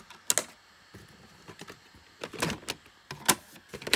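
Plastic DVD case being handled as the disc is pressed off its centre hub: a series of separate sharp plastic clicks and knocks.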